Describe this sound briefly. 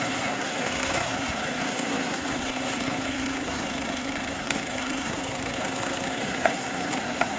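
Honda HS970 TS tracked snowblower's single-cylinder engine running steadily under load while its auger and impeller throw snow, with a few sharp clicks scattered through it.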